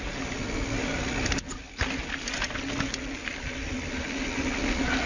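Ibis Ripley mountain bike ridden fast on a trail, heard from a helmet camera: wind rushing over the microphone and tyres rumbling and rattling over the ground, with scattered sharp knocks. The noise dips briefly about one and a half seconds in.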